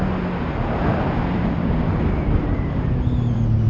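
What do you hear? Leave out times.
Yamaha R1's inline-four engine heard from the rider's seat, pulling at steady cruising revs under a rush of wind noise.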